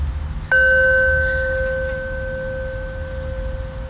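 Small metal singing bowl held on the palm, struck once with a wooden striker about a second in. It rings with a steady low tone and a clear higher overtone, both slowly fading.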